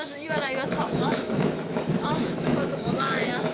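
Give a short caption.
A woman's wordless moaning and whimpering in pain from a sprained foot, in wavering, gliding cries that come and go over a continuous background din.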